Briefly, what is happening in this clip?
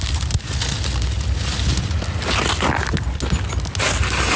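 Irregular sharp snaps and crackles with rustling, as a freshly lit, struggling campfire is fed small kindling.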